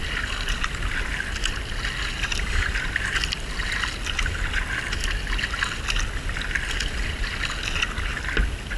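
Kayak paddle strokes on a river: a steady wash and trickle of water around the hull, with a short splash about every second as a paddle blade dips in. A low buffet, like wind on the microphone, comes near the end.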